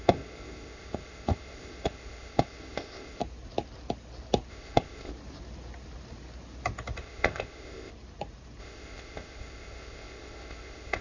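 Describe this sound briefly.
Plastic stylus tip tapping on a tablet's glass screen with short drawing strokes.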